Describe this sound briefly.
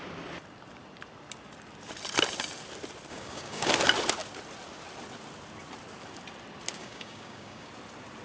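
Feral pigeons and crows around a feeding spot: several short, loud bird sounds over a steady outdoor background.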